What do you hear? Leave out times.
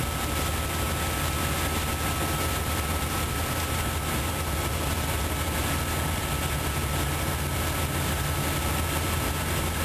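Cab interior of a DXC diesel-electric locomotive under way with a loaded coal train: the GE V12 diesel engine's steady low drone with wheel and rail noise.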